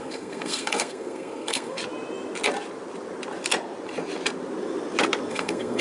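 A Spyderco kitchen knife sawing through the crust of a baked frozen pizza on a metal pizza pan, its blade striking and scraping the pan in about six sharp, irregularly spaced clicks, a few with a short metallic ring.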